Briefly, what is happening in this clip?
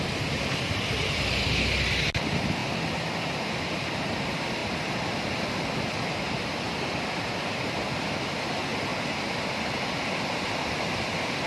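Swollen river in flood, its muddy water rushing and churning in a steady, loud rush.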